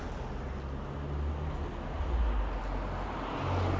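Two cars driving past close by one after the other, tyre and engine noise swelling as the second car passes near the end.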